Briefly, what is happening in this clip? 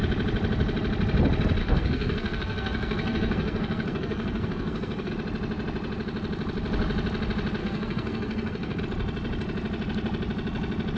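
Small outboard motor idling: a steady, even engine hum.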